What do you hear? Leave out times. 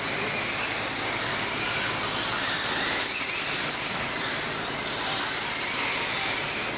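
Several 1/10-scale electric RC sprint cars racing on a dirt oval.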